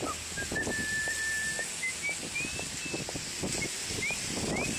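A person whistling a slow tune in single clear notes, one held for about a second near the start and a couple of quick upward slides near the end. Under it there is a steady hiss of rain and irregular low thumps from walking.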